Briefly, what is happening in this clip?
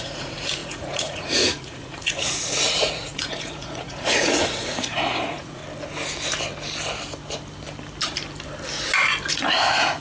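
Close-up eating sounds of two people: noodles slurped from a fork, chewing and lip smacking in an irregular string of short bursts.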